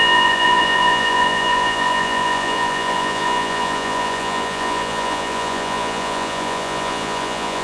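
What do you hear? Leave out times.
A kin, a Japanese Buddhist bowl bell, rings out from a strike just before.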